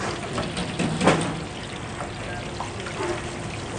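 Breaded shrimp deep-frying in a commercial fryer basket, the oil at 350 degrees sizzling and bubbling steadily. A short louder sound comes about a second in.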